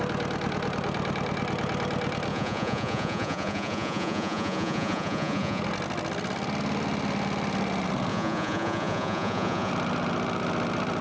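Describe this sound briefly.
Small tractor's engine running steadily under the driver as it drives.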